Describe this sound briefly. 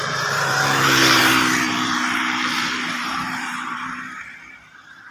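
Motor vehicles driving past on a road.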